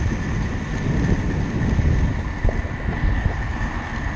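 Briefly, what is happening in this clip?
Steady rush of wind on the camera microphone over the rumble of 110 mm inline skate wheels rolling fast on asphalt.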